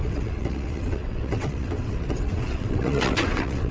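John Deere tractor engine running steadily, heard from inside the cab, with water rushing and splashing as the tractor pushes a bow wave through deep floodwater. Two short sharp knocks sound a little over three seconds in.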